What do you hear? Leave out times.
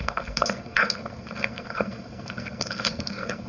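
A stirring stick working a thickening slime mixture in a glass bowl: irregular wet squelches and clicks as it scrapes and taps the glass.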